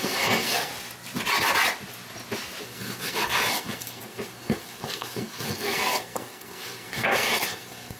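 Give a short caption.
Kitchen knife slicing raw pork on a bamboo cutting board.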